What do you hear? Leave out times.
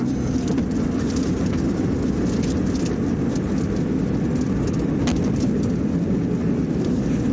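Steady road and wind noise of a police cruiser travelling at highway speed, heard inside the car.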